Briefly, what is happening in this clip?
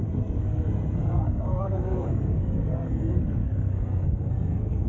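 Honda XR 200 dirt bike's single-cylinder four-stroke engine running steadily while under way.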